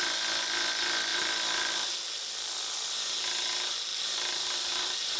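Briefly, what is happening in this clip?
Hickory handle spinning on a wood lathe while it is sanded.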